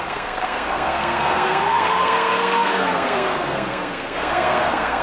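Heavy vehicle's engine revving. Its pitch rises for about two seconds, falls back, then jumps up again about four and a half seconds in.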